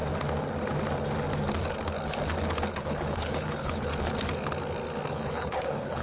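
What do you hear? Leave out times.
Loud, steady rumble from a camera mounted on a mountain bike riding on a paved street: wind on the microphone and the bike's road vibration, with many small clicks and rattles from the mount.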